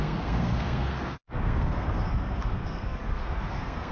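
Outdoor ambience: a steady low rumble under an even hiss. It cuts out completely for a moment about one and a half seconds in, and a few faint high chirps follow later on.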